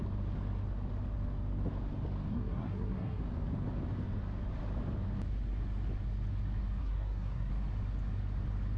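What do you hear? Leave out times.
A small sailboat's engine running steadily under way, a low even drone, with wind buffeting the microphone.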